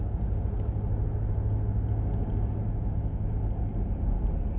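Steady running noise of a vehicle driving along a paved road: an even engine hum under constant tyre and road noise.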